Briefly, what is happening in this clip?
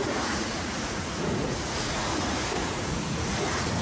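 Self-service car wash pressure-washer wand spraying a fine jet of water onto a car's body.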